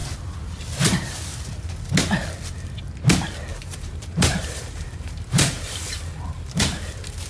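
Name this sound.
pole striking straw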